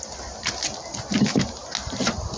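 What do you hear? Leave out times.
Scattered light knocks and clicks, about half a dozen, irregularly spaced, from footsteps and handling on wooden decking.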